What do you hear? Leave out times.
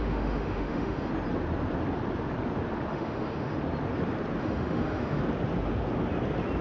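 Steady rush of a flowing river's current.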